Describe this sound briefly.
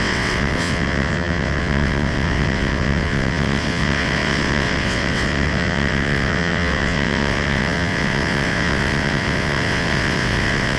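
Steady drone of a jump plane's engine and propellers heard from inside the cabin, mixed with wind rushing in through the open door.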